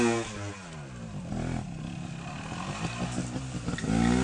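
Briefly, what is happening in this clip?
Vintage trials motorcycle engine revving under short bursts of throttle.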